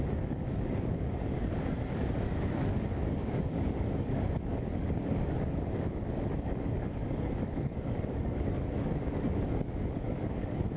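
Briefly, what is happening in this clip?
Motorcycle accelerating.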